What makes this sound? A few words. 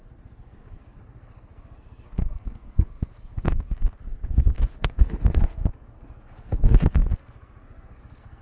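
motorcycle engine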